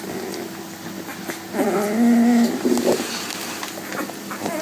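Week-old Golden Retriever puppies whimpering. One puppy gives a rising-and-falling whining cry about two seconds in that lasts about a second, and there are fainter squeaks near the end.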